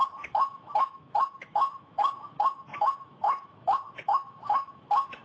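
White-breasted waterhen giving its repeated 'ruak-ruak' call: a steady, fast series of short calls, about two and a half a second.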